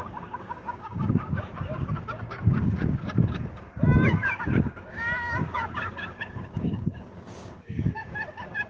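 Shrill, squawking voices with a fast wavering pitch, in repeated short bursts, loudest about halfway through.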